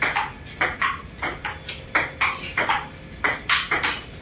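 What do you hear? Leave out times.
Table tennis rally.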